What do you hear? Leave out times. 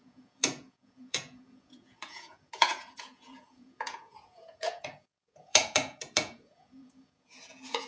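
A metal spoon scraping and clinking against the inside of an opened tin of sweetened condensed milk, scooping it into a plastic blender beaker, in many short scrapes and taps.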